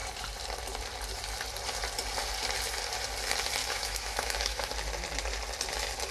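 Sliced onions and onion paste sizzling in hot mustard oil in a wok, with a metal spatula stirring and scraping against the pan in small clicks.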